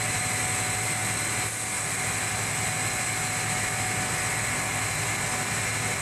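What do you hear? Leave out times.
CKE 18-inch, 185-watt, 1400 rpm exhaust fan running steadily: a rush of air over a steady motor hum.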